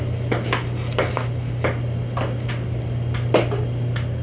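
Table tennis rally: the ball clicks back and forth off the paddles and the table, a quick irregular string of sharp taps about every half second, with the sharpest hit about three and a half seconds in.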